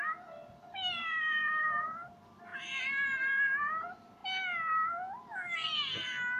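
Domestic cat meowing about five times, each drawn-out meow falling in pitch, played back through a phone's small speaker.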